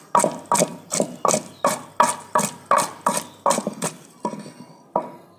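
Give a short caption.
Wooden pestle pounding mint, green chillies and onion in a clay pot, each stroke a dull wet thud on the mash.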